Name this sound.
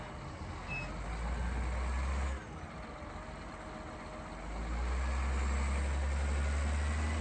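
wheel loader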